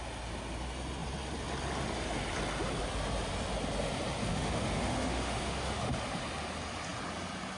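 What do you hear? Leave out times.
A vehicle's engine running as it drives through deep ford water.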